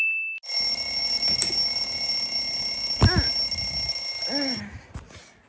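An alarm rings steadily for about four seconds and cuts off suddenly, as if switched off on waking; a person groans sleepily twice during and just after it. A brief rising swoosh comes first.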